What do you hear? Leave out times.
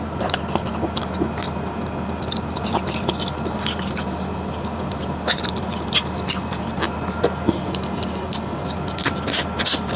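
Cooked blue crab shell being cracked and picked apart by hand close to the microphone, giving sharp, irregular cracks and crackles, between bouts of chewing crab meat.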